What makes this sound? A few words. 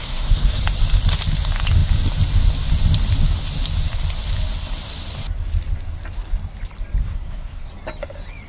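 frying meat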